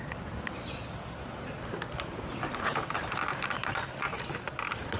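Hands handling a motorcycle helmet and the clip-on cradle and wiring of a Bluetooth intercom: scattered small clicks at first, then a busy run of plastic clicks and rustles from about one and a half seconds in, the sharpest click near the middle.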